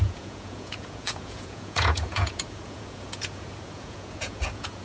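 Light plastic clicks and knocks of marker pens being handled and set down as one marker is swapped for another, with the loudest cluster of knocks about two seconds in and a few small ticks after.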